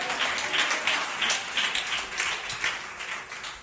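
Congregation applauding, the clapping gradually dying away.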